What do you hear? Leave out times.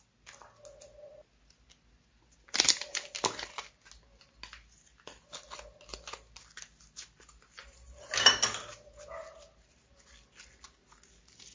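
Hands squishing and stretching soft slime: sticky crackling and tearing sounds in short, irregular bursts.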